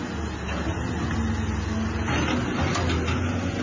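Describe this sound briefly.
Caterpillar excavator's diesel engine running steadily, with a dozen or so sharp clanks and knocks scattered through as the machine works its bucket and tracks in deep mud.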